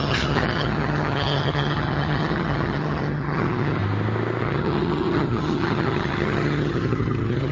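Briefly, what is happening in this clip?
Classic heavy diesel trucks driving past one after another with loud exhausts. The engine pitch rises repeatedly as they accelerate.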